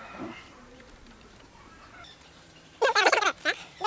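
Fairly quiet stretch, then about three seconds in a man's voice, loud and brief with a bending pitch, lasting under a second.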